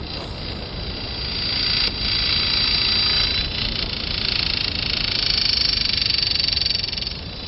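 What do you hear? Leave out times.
Battery-powered press tool crimping copper press-fit fittings.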